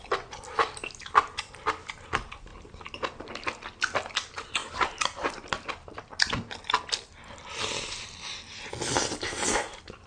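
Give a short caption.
A person eating a bowl of malatang: steady chewing and biting with many small wet mouth clicks.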